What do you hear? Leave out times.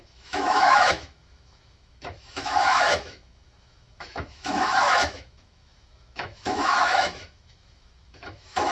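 Ohio Tool No. 28 wooden plough plane cutting a groove along a board.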